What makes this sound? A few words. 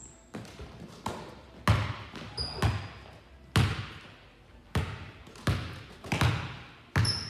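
basketball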